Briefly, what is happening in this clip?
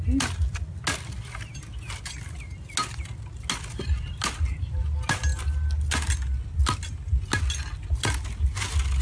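A short bladed digging tool chopping repeatedly into dry, hard soil to dig out a burrow.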